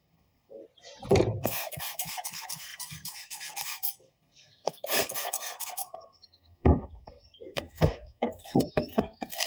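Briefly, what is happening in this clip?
Rubber squeegee working protection film down over a wet wooden workbench top.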